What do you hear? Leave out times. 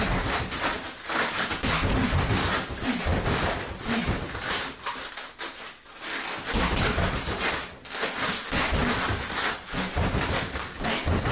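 A person shadowboxing: sharp, noisy breaths and bare feet shuffling on foam floor mats, coming in irregular bursts with short pauses between combinations.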